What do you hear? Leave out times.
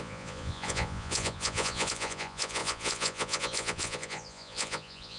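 Manual typing on a 1967 Holland-made Royal Quiet Deluxe portable typewriter: keys and typebars clack in quick, irregular runs of sharp strikes.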